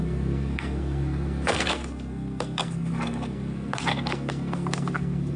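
Plastic toy kitchen play set being handled: a scattering of sharp plastic clicks and taps as its buttons are pressed and its panels opened out, with clusters about one and a half and three and a half seconds in, over a steady low hum.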